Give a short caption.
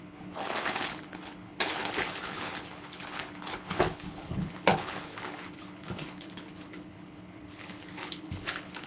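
Thin plastic courier mailer bag crinkling and rustling in irregular bursts as it is handled and opened.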